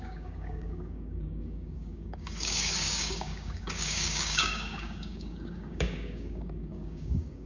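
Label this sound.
sink faucet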